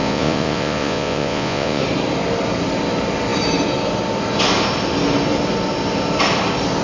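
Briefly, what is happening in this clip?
Large heavy-duty lathe running under a cut on a big metal roll: a steady hum from the motor and gearing.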